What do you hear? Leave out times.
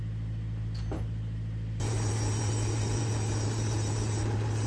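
Old metal lathe running with a steady motor hum while a winch shaft is cleaned up to fit a ball bearing.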